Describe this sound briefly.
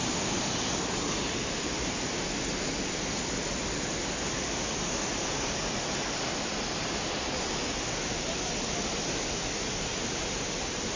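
Whitewater mountain stream cascading over rocks: a steady, unbroken rush of water.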